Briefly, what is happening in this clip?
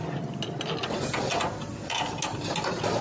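Irregular metal knocks and clanks of steel chassis parts being positioned and hammered on a truck frame.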